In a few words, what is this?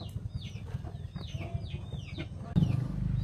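chick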